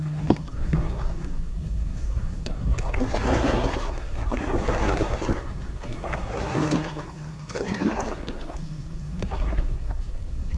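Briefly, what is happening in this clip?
Kayak paddle strokes.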